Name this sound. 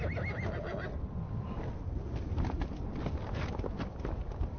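horse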